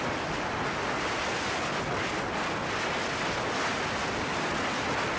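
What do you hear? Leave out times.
Steady rush of wind on the microphone of a motorcycle-mounted camera riding at highway speed, an even roar with no distinct engine note or other events.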